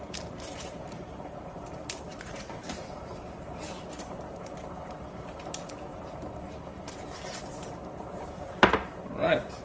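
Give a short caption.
Brussels sprouts being snapped off their stalk by hand.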